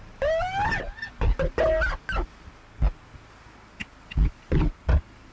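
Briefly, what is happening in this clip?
Live improvised experimental rock thinning out to sparse, effects-processed squeals and upward pitch slides that sound animal-like, with a few low thumps and quiet gaps between them.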